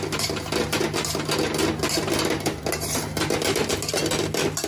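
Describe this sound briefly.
A metal spoon scraping and knocking against a pan while stir-frying rice: a quick, irregular clatter over a steady low hum.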